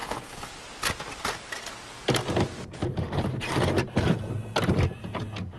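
Clicks and clunks of a videocassette recorder's tape mechanism, over a hiss that cuts off about three seconds in.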